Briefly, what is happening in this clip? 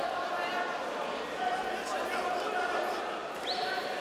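Several people's voices calling and talking at once, unclear and echoing in a large sports hall: onlookers and corner shouts around a jiu-jitsu match.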